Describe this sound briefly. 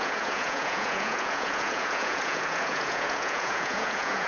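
Audience applauding: sustained, steady clapping from a seated crowd, starting as a speech ends.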